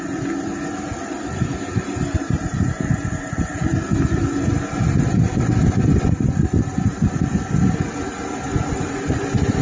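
Wind buffeting the microphone, an irregular gusty rumble that swells and fades.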